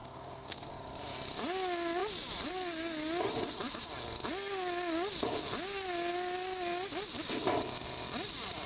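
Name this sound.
chainsaw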